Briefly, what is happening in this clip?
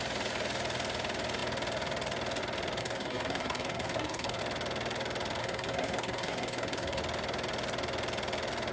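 Home-movie film projector running: a steady mechanical whirr and clatter that goes on without a break.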